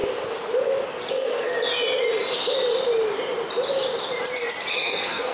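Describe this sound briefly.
Woodland birdsong: several birds singing and calling in short chirps and trills throughout, over a soft outdoor background hiss.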